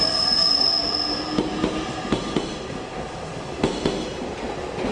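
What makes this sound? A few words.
electric train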